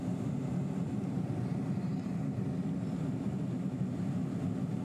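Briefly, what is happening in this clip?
Steady drone of an airliner's jet engines and rushing air, heard inside the passenger cabin.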